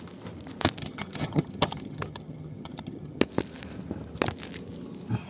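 Irregular clicks, taps and scrapes of a camera being worked along dusty wooden ceiling boards strewn with grit and sand, with a light crackle of the grit between the knocks.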